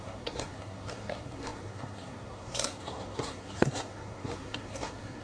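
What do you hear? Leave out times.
Close-miked eating.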